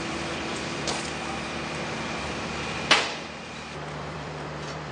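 Steady machine hum and background noise, with one sharp, loud knock just after three seconds in. About four seconds in the background changes to a different steady hum.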